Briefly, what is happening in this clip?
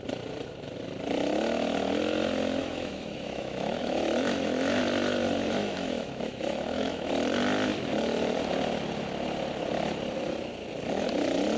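KTM 450 XC-W four-stroke single-cylinder dirt bike engine running under varying throttle on a rough trail, with scattered rattles and knocks from the bumps.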